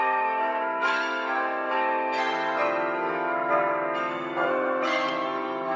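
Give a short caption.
Bells ringing in a quick run of overlapping strikes, each ringing on under the next.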